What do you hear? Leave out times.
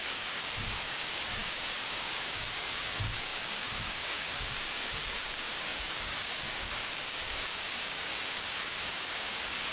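Steady white-noise hiss, even and unbroken and strongest in the high range.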